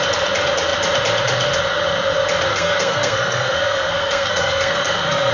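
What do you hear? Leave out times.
Electric coffee grinder running, grinding beans into a portafilter held under its spout.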